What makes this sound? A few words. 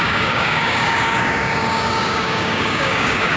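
ambient noise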